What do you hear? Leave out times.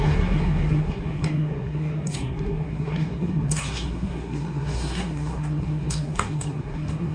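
Close-miked eating of boiled chicken: chewing with wet, squishy mouth sounds and scattered sharp clicks of the lips and tongue, over a steady low hum.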